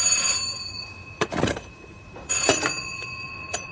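An old candlestick telephone's bell rings twice, each time a steady high metallic ring lasting about a second. A couple of faint knocks fall in the gap between the rings.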